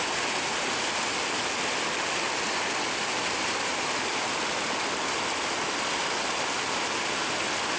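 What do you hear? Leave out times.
Steady rushing of running water, an even hiss that holds at the same level without a break.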